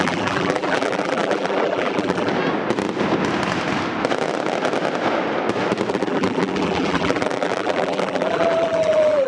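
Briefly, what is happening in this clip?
Professional aerial fireworks barrage: a dense, unbroken rattle of bangs and crackling bursts.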